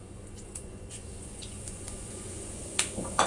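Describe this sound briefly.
Mustard and cumin seeds beginning to crackle in heating oil in a steel kadai: scattered sharp pops.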